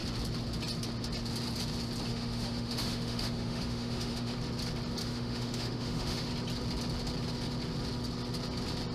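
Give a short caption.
Nissan Micra 1.0 rally car's engine heard from inside the cabin at speed on gravel.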